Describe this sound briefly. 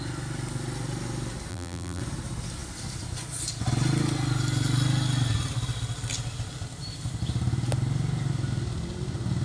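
Small underbone motorcycle engine running at low speed, swelling louder and fading several times as it is ridden around and past.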